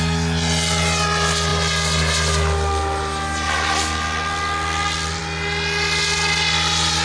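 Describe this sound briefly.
Radio-controlled model helicopter flying, its rotor and motor whine holding steady with the pitch sweeping up and down several times as it moves through the sky.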